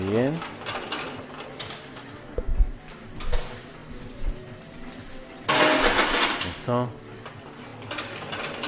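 Coins clicking and clinking as they drop in a coin pusher machine, with a dense burst of clattering coins lasting about a second, five and a half seconds in.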